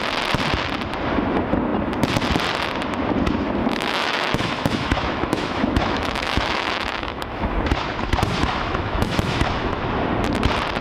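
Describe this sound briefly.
Fireworks display.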